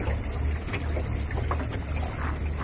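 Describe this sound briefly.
Small river waves lapping and trickling against the hull of an anchored boat, small ticks and splashes over a steady low rumble.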